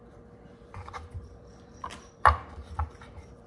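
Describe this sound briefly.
A large kitchen knife cutting down through a stack of thin pastry sheets and knocking on a wooden cutting board, in irregular knocks.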